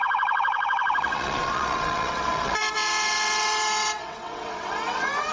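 Police siren in a fast yelp for the first second or so, then a fire engine's air horn blasts for over a second about three seconds in, followed near the end by sirens rising in pitch.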